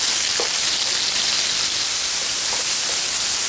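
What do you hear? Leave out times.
Sliced red onion sizzling in hot rendered bacon fat in an electric wok.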